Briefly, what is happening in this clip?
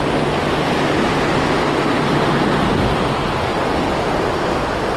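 Ocean surf breaking and washing up the sand, a steady rushing with no distinct events. A faint low steady hum runs underneath for much of the time.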